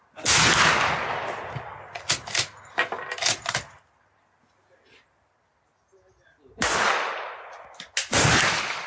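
Dutch M1871/88 Beaumont bolt-action rifle fired once, with a long echoing tail, then its bolt worked with several sharp metallic clicks as the spent case is ejected and the next round fed from the magazine. About six seconds later two more shots sound a second and a half apart, each with a long echoing tail, the last the loudest.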